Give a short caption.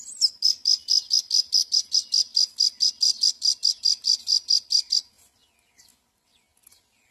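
House sparrows at the nest: high, thin cheeps repeated again and again, typical of nestlings begging for food.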